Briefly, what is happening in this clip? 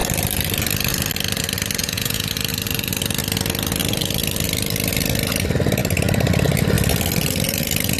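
A small engine running steadily, with water splashing as hands grope through shallow muddy water.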